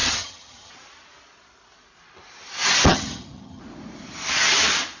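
Three firework rockets, Hallmark Sky Hunter hawk-type rockets and a Portek salute rocket, launching one after another. Each lift-off is a rushing hiss lasting under a second, and a single sharp bang, the loudest sound, cracks out about two and a half seconds in.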